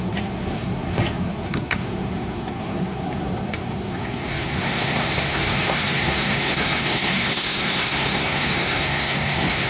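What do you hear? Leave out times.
Panko-crumbed fish fillets deep-frying in hot oil in a frying pan, a dense steady sizzle with occasional pops.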